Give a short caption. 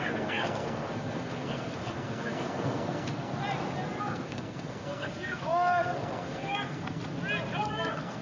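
Scattered shouts from spectators and players over the splashing of a water polo game.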